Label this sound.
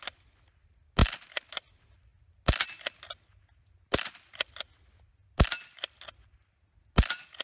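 rifle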